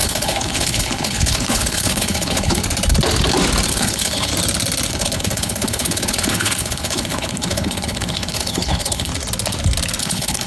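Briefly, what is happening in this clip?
Nosedragger aircraft tug's chain drive and gears clicking rapidly as it moves a light plane by its nose wheel.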